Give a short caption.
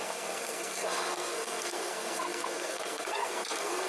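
Scattered sharp metallic clicks and clinks with short high-pitched squeaks as a transmission is handled and worked into place under a car.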